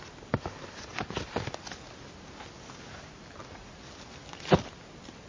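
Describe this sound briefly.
Rustling and soft clicks of a closed-cell foam sleeping pad being folded up, with footsteps on dry grass.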